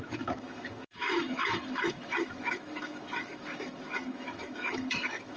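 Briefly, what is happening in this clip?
A steel ladle stirring and scraping ginger-garlic paste as it fries in ghee in an aluminium pressure cooker.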